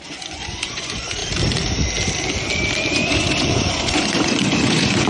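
Small electric motor of a battery-powered ride-on toy tractor driving along, whining with a tone that rises slightly about one and a half seconds in. Its hard plastic wheels rumble and click over rough concrete, and the sound grows louder as it goes.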